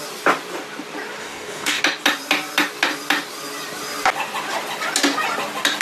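Sharp wood-on-wood knocks as a wooden frame is struck with a hand-held length of timber: a quick run of about seven knocks between one and a half and three seconds in, with single knocks before and after.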